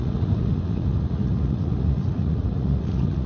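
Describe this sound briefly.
Jet airliner heard from inside the cabin at take-off thrust: a loud, steady rumble of engines and airflow through the take-off roll, lift-off and initial climb.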